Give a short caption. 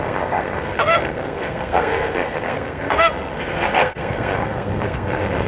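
A large flock of flamingos calling.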